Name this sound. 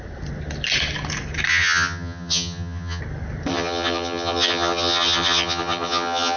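stirring batter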